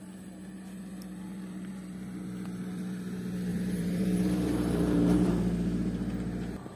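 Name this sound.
engine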